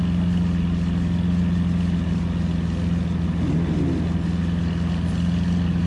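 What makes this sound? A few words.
car engine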